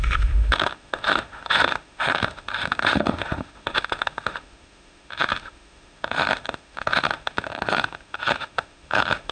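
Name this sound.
ice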